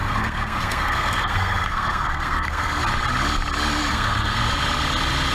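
Motorcycle engine running while riding, heard from the bike's own helmet camera, its pitch rising and falling briefly around the middle as the throttle is worked.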